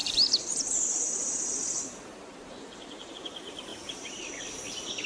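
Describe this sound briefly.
Birds singing: many overlapping high chirps, whistles and trills.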